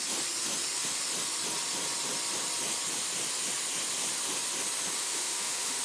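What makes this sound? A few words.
machine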